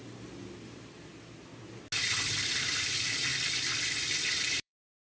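Stovetop cooking sounds: a low steady hum for about two seconds, then a sudden step up to a much louder steady hiss of a pot of baby back ribs braising in patatim sauce. The hiss cuts off abruptly shortly before the end.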